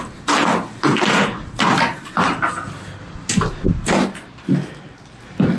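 A series of sharp knocks and bangs in a room, about a dozen at irregular intervals. They are loudest and closest together in the first half, then sparser and quieter, with one more sharp knock near the end.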